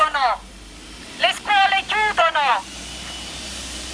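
A woman's voice through a handheld megaphone, harsh and amplified, in two short phrases, over the low rumble of a passing city bus and traffic, which is heard alone in the last second.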